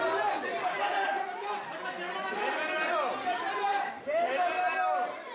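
Several people talking at once, their voices overlapping, with one man speaking into a microphone.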